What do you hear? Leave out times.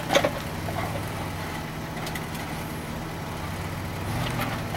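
A 4x4 SUV's 3-litre V6 engine idling and working at low revs as the vehicle crawls over a rock ledge.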